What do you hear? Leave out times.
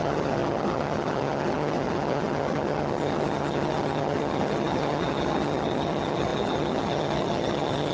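Steady rush of a fast-flowing river's current, an even, unbroken wash of water noise.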